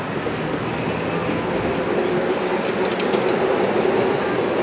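Street traffic: a steady roar of passing road vehicles, with a low hum that joins in about one and a half seconds in.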